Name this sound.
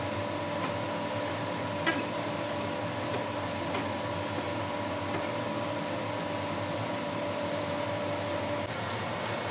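machine hum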